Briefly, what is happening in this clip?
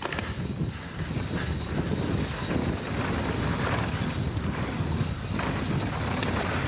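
Mountain bike descending a dirt trail at speed: steady wind rush on the action camera's microphone over tyre noise on dirt, with the odd click and rattle from the bike.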